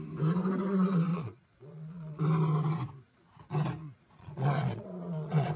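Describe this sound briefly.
Male African lions roaring.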